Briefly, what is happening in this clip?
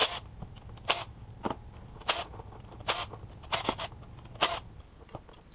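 Sharp metallic clinks, about ten at irregular intervals, each with a brief ringing: a socket and steel bolts knocking on metal as the lower intake manifold bolts are taken out.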